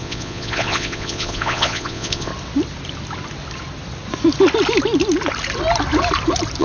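Water dripping and splashing faintly as a wet baby monkey is washed by hand. About four seconds in, a wavering, warbling voice starts a run of short cries that rise and fall quickly in pitch.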